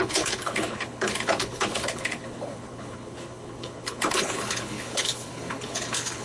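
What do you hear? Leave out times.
Screwdriver tightening the terminal screws on a duplex electrical receptacle: quick, irregular runs of small clicks as the driver turns and the screws seat.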